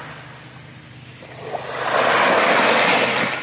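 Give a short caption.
Small waves washing up onto a sandy beach.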